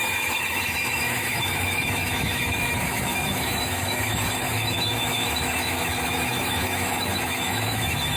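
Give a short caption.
Metal lathe running steadily, its chuck spinning a tiger bronze bushing during rough machining: a continuous mechanical hum with a steady high whine.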